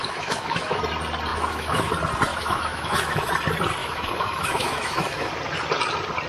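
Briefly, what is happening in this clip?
Shallow stream of water trickling and splashing over rocks and ice, close up, a steady rushing with small splashes.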